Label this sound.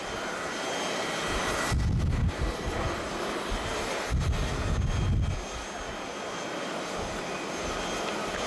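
jet airliner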